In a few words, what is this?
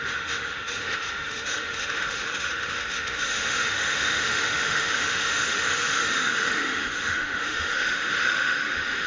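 motocross bike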